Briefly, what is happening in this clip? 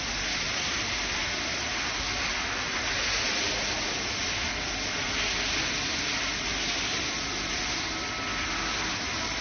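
CNC drilling-milling-tapping machining centre working aluminium profiles: a steady loud hiss with faint whining tones.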